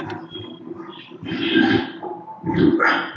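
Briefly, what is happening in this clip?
A voice over a video call, sounding out words haltingly in short broken stretches with some long drawn-out sounds.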